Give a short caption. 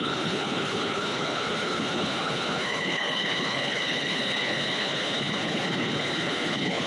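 Class 350 Desiro electric multiple unit pulling away and accelerating: a whine from its traction equipment rises slowly in pitch over the rumble and knocks of its wheels on the track. The sound builds, holds.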